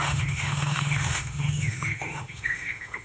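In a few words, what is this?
monkey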